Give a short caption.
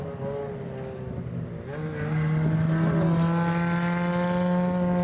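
Rally car engine revving hard as the car accelerates on a gravel stage. Its pitch climbs, drops and climbs again through several gear changes.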